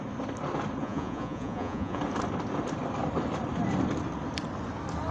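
Heavy hail shower: a steady hiss of hailstones coming down on the street and parked cars, with a few sharp ticks of stones striking nearby. A short wavering whine comes in near the end.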